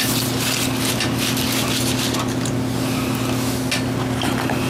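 A few faint clicks and light rustles of crackers being handled in a plastic meal tray, with one sharper click about four seconds in. A steady low electrical hum runs underneath.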